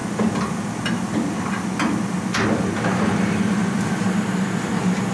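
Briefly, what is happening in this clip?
Scattered light taps and clicks of hand work on a car's bare steel door window frame, about half a dozen.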